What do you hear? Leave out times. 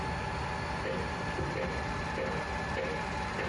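Freightliner 114SD Vactor Guzzler vacuum truck running in place.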